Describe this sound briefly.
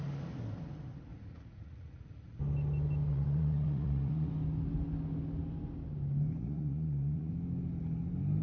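A Toyota Tacoma's engine revs as it drives through mud, its pitch rising and falling.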